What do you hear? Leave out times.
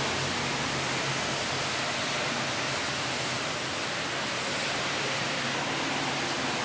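Steady loud rushing hiss of rain and traffic on a wet city street, with faint engine hum from passing vehicles underneath.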